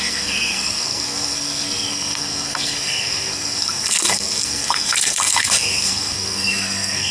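Young raccoons foraging in a shallow creek, with small splashes and wet scrabbling of paws in water and mud. The sounds come in a loud cluster around three and a half to five and a half seconds in, over a steady high-pitched hum and a few short faint chirps.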